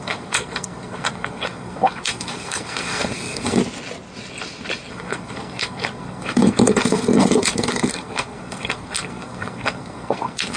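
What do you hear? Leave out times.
Close-miked eating of jajangmyeon and crispy fried sweet-and-sour pork: a few loud slurps of noodles.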